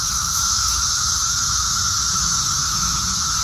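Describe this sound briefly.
Massed chorus of Brood X 17-year periodic cicadas: a steady, unbroken drone with one lower-pitched and one higher-pitched band.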